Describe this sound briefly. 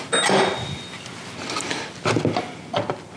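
Handling noise as an oil filter housing cap and its filter are taken out.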